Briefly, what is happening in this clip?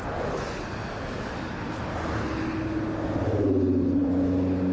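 Motorcycle engine running on the road, its pitch rising and falling with the throttle.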